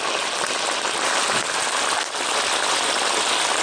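Thick potato-and-taro curry simmering in an iron kadai over a crackling wood fire: a steady crackly fizz, with two sharp pops about halfway through, the second louder.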